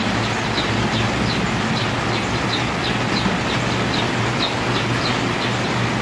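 Steady hiss of a rain shower falling on the garden, with a small bird repeating a short, falling chirp about three times a second.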